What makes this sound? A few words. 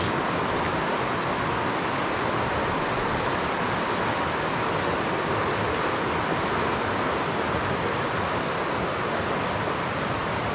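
outdoor ambience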